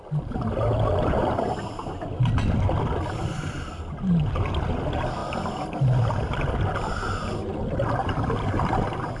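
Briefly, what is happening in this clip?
Scuba diver breathing through a regulator underwater.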